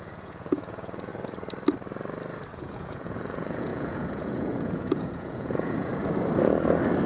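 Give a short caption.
Trials motorcycle engine running as the bike is ridden along a leaf-covered woodland trail.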